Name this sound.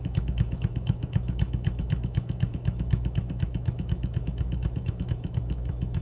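computer keyboard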